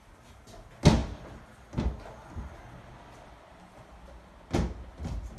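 Kitchen cabinet doors being shut, giving several sharp knocks: the loudest about half a second in, another about a second later, and two more near the end.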